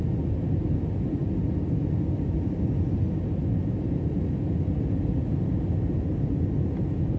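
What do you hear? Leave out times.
Jet airliner engines and airflow heard from inside the cabin during the climb after takeoff, a steady low rumble.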